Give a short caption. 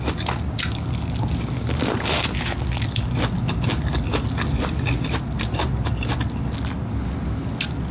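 Close-miked eating: a person chewing and biting corn on the cob from a seafood boil, with many small wet mouth clicks and four louder crunching bites spread through.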